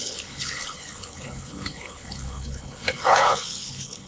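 Wooden spatula lifting sticky braised pork belly and eggs out of a frying pan onto a plate: light taps and wet, sticky sounds of the sauce, with a brief louder scrape about three seconds in.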